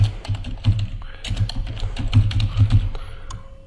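Computer keyboard typing: a steady run of unevenly spaced key clicks.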